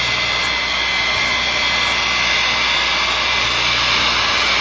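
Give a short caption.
Air Force One, a Boeing 707-based VC-137, taxiing in with its four jet engines whining.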